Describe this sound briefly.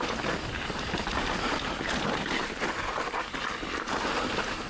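Mountain bike rolling down a rough dirt trail: a steady rumble of tyres over the ground, with frequent rattles and knocks from the bike as it hits bumps.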